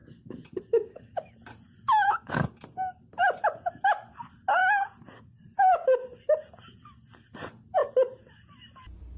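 Kitten mewing: about eight short, high calls with bending pitch, spread over several seconds.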